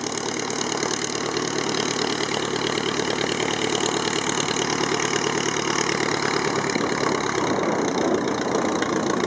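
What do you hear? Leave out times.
A Tiger Moth biplane's four-cylinder Gipsy Major piston engine and propeller running steadily as the aircraft taxis on grass.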